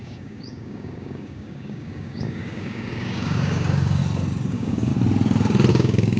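A motorcycle engine passing by, growing louder from about two and a half seconds in, loudest about six seconds in, then dropping away near the end.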